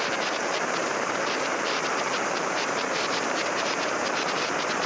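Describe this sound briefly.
Floodwater rushing through streets as a steady, loud rush of water noise.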